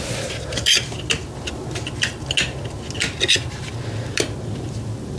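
Irregular sharp plastic clicks and light knocks, about seven in all, from the ignition coil packs of a 2.0 TSI engine and their plastic connectors being handled and set back into the spark plug holes.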